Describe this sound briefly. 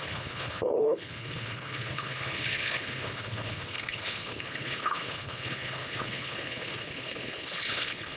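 Soaked jowar grains being dropped by hand into a stone wet grinder, with a few scattered clicks.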